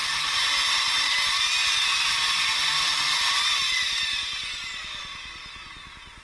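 Electric chainsaw running at full speed, cutting into a dry apricot trunk. About three and a half seconds in it is released and its high whine falls in pitch and fades as the chain coasts to a stop.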